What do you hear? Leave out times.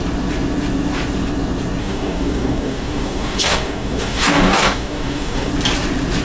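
Scattered clicks, knocks and rustles of things being handled at a dinner table, including a paper towel, with some eating sounds. A steady low hum runs underneath.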